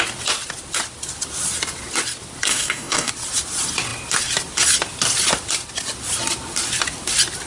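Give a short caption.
A deck of oracle cards being shuffled by hand: an irregular run of soft, sharp card clicks and snaps as the cards slip against one another.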